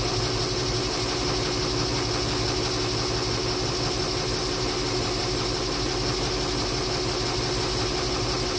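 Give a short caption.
Embroidery machine stitching in the background, a steady mechanical hum with no change in pace.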